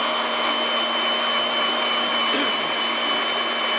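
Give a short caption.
Magnetic-base drill's electric motor running with a steady whine as a long twist drill bores a stay hole through the steel firebox plate of a traction engine boiler.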